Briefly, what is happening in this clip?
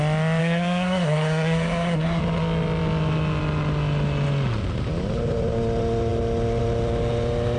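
Yamaha Tracer 900 GT's three-cylinder engine, heard through a Roadsitalia Projsix titanium full exhaust with non-catalysed headers and a road-legal silencer with its dB killer fitted, while riding. The revs hold steady.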